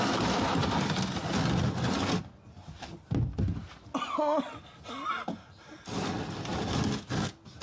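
Oil drain pan scraping and knocking on a concrete driveway as it is pushed and shuffled into place under the car, in irregular spells of rough scraping with a few clicks between them.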